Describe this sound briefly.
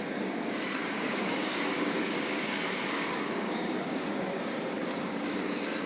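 Steady, loud industrial din of a railway coach factory shop floor.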